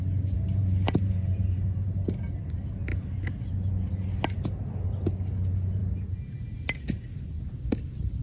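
A handful of sharp clacks of a baseball smacking into a leather fielding glove, the loudest about a second in and about four and a half seconds in, over a steady low rumble that fades about six seconds in.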